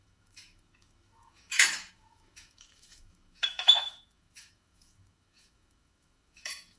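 A metal fork clinking and scraping against a plate while tossing spaghetti: several short, separate clinks, the loudest about four seconds in with a brief ring.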